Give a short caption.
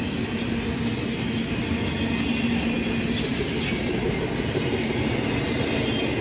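Union Pacific double-stack intermodal container cars rolling past close by: a loud, steady rumble of steel wheels on the rails.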